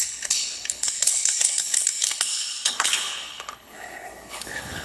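Ratcheting pipe cutter clicking shut in a quick run of sharp clicks, about five or six a second, as it is squeezed through a small CPVC pipe; the clicking stops about three seconds in.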